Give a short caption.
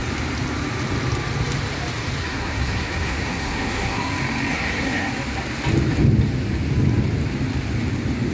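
Heavy rain pouring steadily.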